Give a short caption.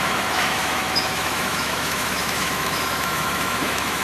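Automatic straight-seam welding machine running a weld: steady noise of the welding arc as the torch travels along the seam, mixed with steady machine noise.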